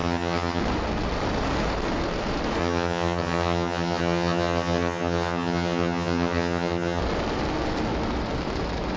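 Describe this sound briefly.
The nine Merlin 1D engines of a Falcon 9 first stage climbing away just after liftoff: a loud, steady, dense rocket noise.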